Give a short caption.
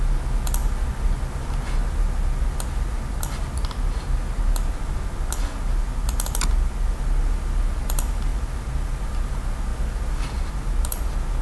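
Computer mouse buttons clicking as folders are selected and opened: about a dozen sharp clicks at irregular intervals, some in quick pairs (double-clicks), over a steady low hum.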